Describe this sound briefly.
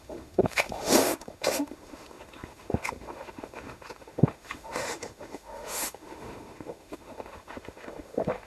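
Close-miked eating of noodles in spicy broth: irregular chewing and crunching, with several longer, louder noodle slurps spread through the stretch.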